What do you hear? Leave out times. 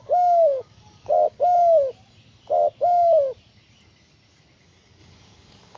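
Spotted dove cooing.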